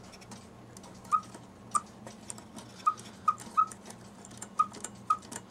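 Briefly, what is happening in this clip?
A cuckoo clock's bellows pressed by hand, giving about fourteen short, clicky peeps from its whistle, all at one pitch and unevenly spaced. The bellows still sounds but is cracked and torn, so it is blown out. Before that, light clicking from the weight chain being fed out through the case.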